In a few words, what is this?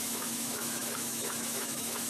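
ticking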